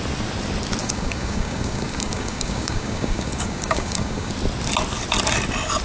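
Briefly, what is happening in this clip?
A steak knife and fork on a plate, scraping and clinking now and then as the cooked steak is cut. There are short runs of scraping and a few sharp clicks.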